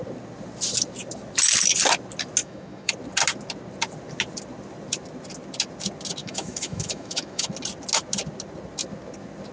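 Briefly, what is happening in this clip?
Small metal tools and parts clinking and rattling.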